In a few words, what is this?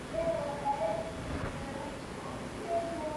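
toddler voice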